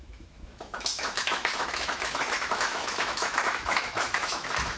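Audience applauding: many hands clapping, starting about a second in.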